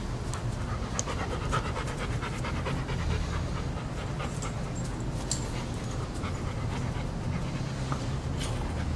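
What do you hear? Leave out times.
Chesapeake Bay Retriever panting close by, over a steady low hum.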